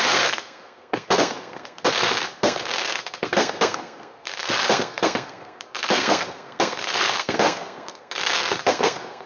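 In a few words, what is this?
fireworks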